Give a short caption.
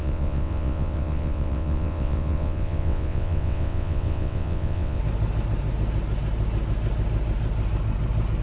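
Vehicle engine idling steadily, heard from inside the cab.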